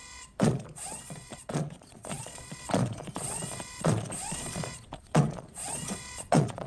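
Gear motors in the legs of the TARRY II stick-insect walking robot whining in repeated bursts about once a second as its legs step. Each burst starts with a click and rises in pitch, then holds steady.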